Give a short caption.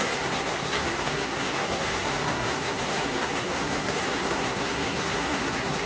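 R188 subway train on the 7 express passing through an elevated station at speed without stopping.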